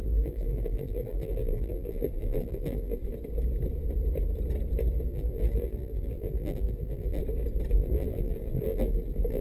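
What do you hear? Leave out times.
Mercedes G500's V8 running steadily at low speed as the vehicle crawls along a grassy track, a continuous low rumble picked up on the bonnet, with faint rattling over it.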